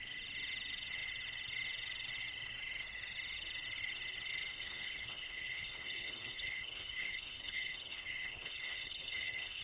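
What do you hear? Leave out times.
Night-time insect chorus of crickets: several insects call at once at different pitches, each in steady, rapid, even pulses.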